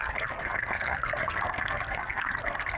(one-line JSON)
{"title": "Keifer Creek, Ballwin, Missouri, USA - Keifer Creek Hydrophone", "date": "2021-04-13 19:08:00", "description": "Hydrophone recording in a riffle of Keifer Creek.", "latitude": "38.55", "longitude": "-90.55", "altitude": "132", "timezone": "America/Chicago"}